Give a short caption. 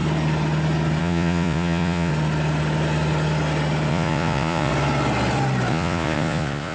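Kubota L4740 compact tractor's four-cylinder diesel engine running as the tractor drives.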